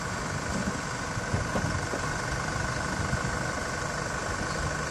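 Engines of two pickup trucks, a Volkswagen Amarok and a Chevrolet S10, running steadily at low revs while hitched together by a tow strap, just before a tug-of-war pull begins.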